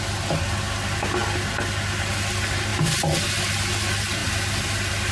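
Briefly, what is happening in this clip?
Chopped onions and fish frying in a pan with a steady sizzle. A wooden spoon knocks and scrapes a few times as the fish is pushed off a plate into the pan and stirred.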